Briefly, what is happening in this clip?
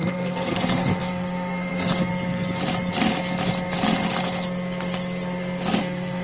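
Industrial sewing machine stitching a binding strip onto the edge of quilted vinyl.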